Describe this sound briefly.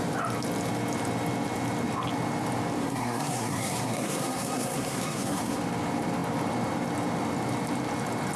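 Urine stream splashing against a wall and onto leaves, faint over a steady background hum.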